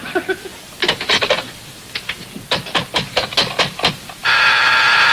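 Telephone handset being picked up and handled with a few clattering knocks, then a quick series of about eight sharp clicks, followed by a steady buzzing ring tone on the line for about a second.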